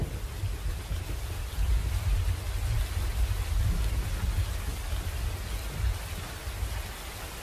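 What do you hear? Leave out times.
Heavy rain pouring with rolls of thunder.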